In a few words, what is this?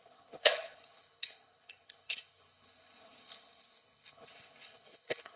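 cordless drill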